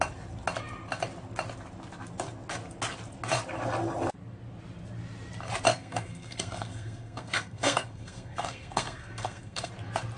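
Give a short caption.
Irregular scrapes and light clinks of a spoon and fingers working soft custard apple pulp against a stainless steel mesh strainer, separating the seeds from the pulp.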